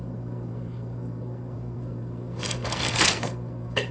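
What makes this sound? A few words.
spatula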